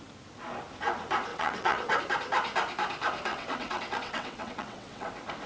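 Small hand file scraping back and forth in a hole in a thin piece of wood, in quick, even strokes about four a second, starting about half a second in and easing off near the end.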